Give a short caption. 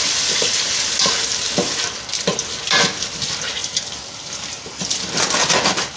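Diced onions sizzling in oil and a little water in a pot.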